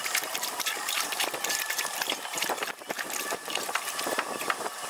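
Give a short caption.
Canoe being paddled: the paddle splashes with each stroke, and water drips and laps along the hull with a constant crackle of small clicks.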